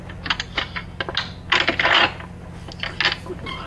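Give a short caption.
Scattered light clicks and a few short hissy bursts over a low steady hum.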